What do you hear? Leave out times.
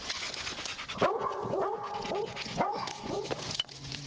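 Dog yipping and whining in short excited bursts while hunting an animal down a pipe, amid rustling and scratching.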